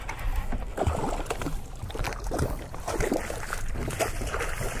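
Water splashing and sloshing beside a small fishing boat, with irregular knocks, as a hooked redfish is brought to the net.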